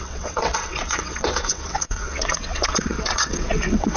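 Close-miked wet chewing and lip-smacking of a mouthful of mutton curry and rice, with many short scattered mouth clicks. Near the end, fingers squish rice into gravy on the plate.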